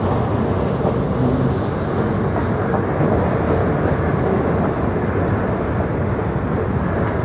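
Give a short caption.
Empty covered grain hopper wagons rolling past on the rails, a steady rumble of wheels and running gear.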